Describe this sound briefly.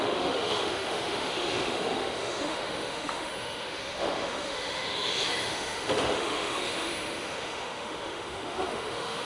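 Radio-controlled electric touring cars with 17.5-turn brushless motors racing together, their motors and gears whining in pitches that rise and fall as they speed up, slow and pass, over steady tyre noise on the track. A few sharp knocks come through, about four in all.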